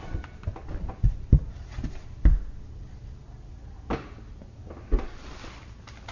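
Handling noise on a tabletop: a few dull knocks and bumps with light paper rustling as a magazine is moved and stood upright close to the microphone.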